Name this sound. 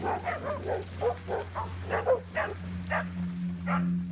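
dog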